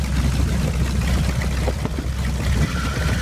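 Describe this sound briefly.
Wright R-1820 Cyclone nine-cylinder radial engine of a T-28C Trojan running steadily at low taxi power, heard from inside the open cockpit as a deep, even rumble.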